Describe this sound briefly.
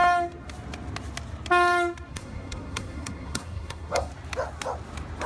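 Coach bus horn honking, a single steady note each time.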